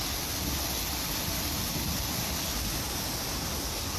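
Steady hiss of rain, with a low rumble of wind on the microphone.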